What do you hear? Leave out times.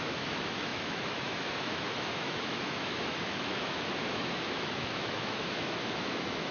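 Steady, even rush of ocean surf on a beach.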